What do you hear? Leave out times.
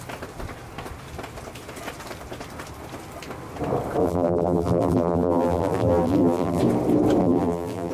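Steady rain falling with scattered drips.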